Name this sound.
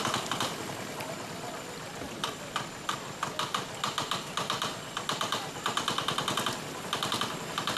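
boat engine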